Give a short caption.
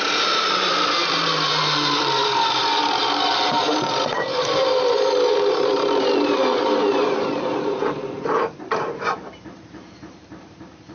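A 2300 W, 356 mm abrasive metal cut-off saw cutting through steel pipe, its pitch sagging and recovering as the blade bites.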